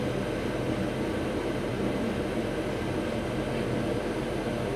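Steady rush of blowing air with a low hum from a hot air rework station reflowing a surface-mount chip on a laptop logic board.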